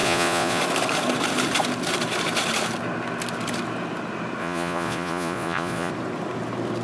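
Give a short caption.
Outdoor ambience.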